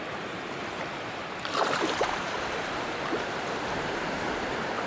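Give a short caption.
Small sea waves washing and lapping over a shallow, stony shoreline.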